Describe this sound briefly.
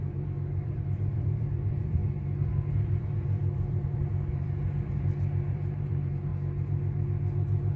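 A steady low mechanical rumble with a constant low hum.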